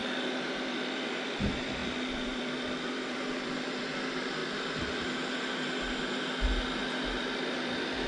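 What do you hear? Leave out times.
Robot vacuum cleaner running.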